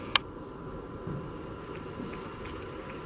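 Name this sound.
room tone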